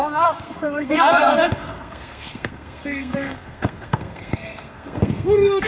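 Men shouting during a football game, with about four sharp thuds of a football being kicked.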